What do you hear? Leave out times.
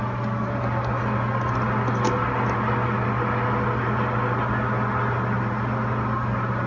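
Steady low hum.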